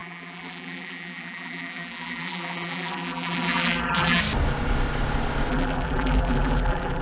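Kawasaki Ninja 400 parallel-twin engine running at a steady cruise as the bike approaches, growing steadily louder, its pitch dipping slightly as it comes close. About four and a half seconds in it cuts abruptly to a much louder, rougher low rumble of the bike heard up close.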